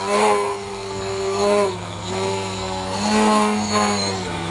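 Electric motor and propeller of a 40-inch 3DHS Edge 540 RC aerobatic plane whining in a nose-up hover, the throttle pulsed so the pitch and loudness swell about three times, near the start, a little before two seconds in, and between three and four seconds in.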